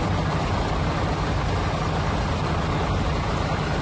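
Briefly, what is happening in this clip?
MAN TGA 26.350's inline-six diesel engine running steadily with a constant low hum.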